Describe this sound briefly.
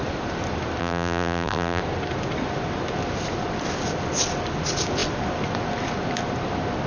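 Split-wood campfire crackling in a small folding steel fire stand: scattered pops and snaps over a steady faint background.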